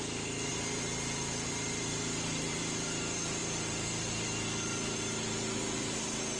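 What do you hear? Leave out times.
Wood-Mizer LX55 band sawmill running: its gas engine and band blade make a steady mechanical sound.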